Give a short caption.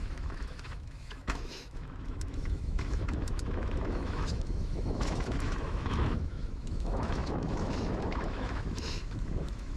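Mountain bike ridden down a dirt trail, heard from a camera on the rider.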